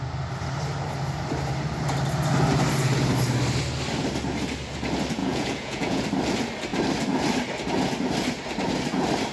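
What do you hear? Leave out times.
WDP-4D diesel locomotive's two-stroke engine and horn as an express approaches and runs through without stopping. The horn gives a blast, two short toots.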